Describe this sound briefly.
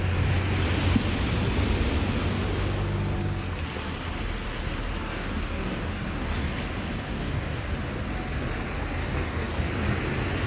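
Shallow river water rushing over a ford while four-wheel-drive Toyota LandCruisers drive through it, engines running under a low drone. The splashing surges several times as each vehicle pushes its bow wave through the current.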